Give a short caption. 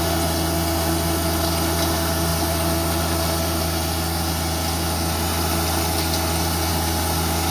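Compact tractor engine running steadily under load, driving a Redlands Jumbo 1208N mini round baler through the PTO as it picks up and rolls hay. An even, unchanging drone.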